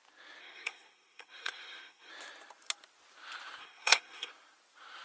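A person pushing through tall, dry marsh reeds: soft swishes about once a second, with a few sharp clicks, the loudest about three and a half seconds in.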